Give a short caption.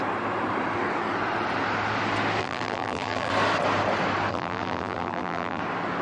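Road traffic on a town street.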